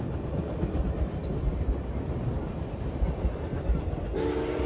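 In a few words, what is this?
steam train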